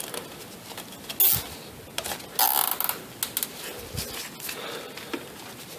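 A nylon zip tie being ratcheted tight around a wiring harness: a short zip about a second in and a longer one about halfway through, with light clicks and rustles of handling around them.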